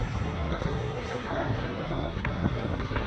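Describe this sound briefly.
Steady wind noise on the microphone with water rushing past the hulls of a Tornado racing catamaran sailing upwind.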